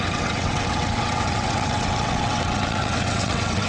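Honda 30 hp four-stroke outboard, a three-cylinder, purring steadily at low revs.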